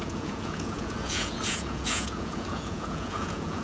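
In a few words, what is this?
spray can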